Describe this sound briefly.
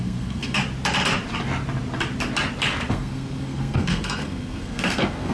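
Aluminium crutches tapping and clicking on a wooden parquet floor during a slow, halting walk.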